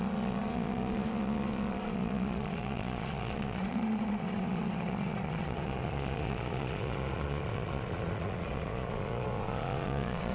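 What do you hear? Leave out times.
Honda CB500's parallel-twin engine under way on track.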